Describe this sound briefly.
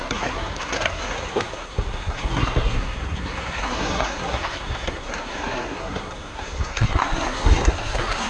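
Wind buffeting the microphone and small waves lapping against rocks at the water's edge.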